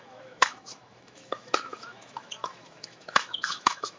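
Pickleball paddles striking plastic balls: a string of sharp, irregular pops of varying loudness, the loudest a little after half a second in and two more around three and a half seconds in.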